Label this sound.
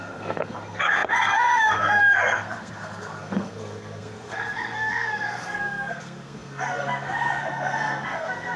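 rooster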